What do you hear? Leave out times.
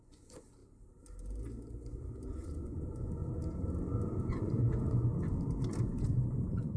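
Toyota car's engine and road noise heard from inside the cabin while driving.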